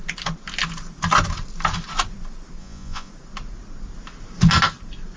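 Fork scraping and tapping as rice is served from a foil tray onto a plate: a run of light clicks and scrapes, a few faint ticks, then one louder clack near the end.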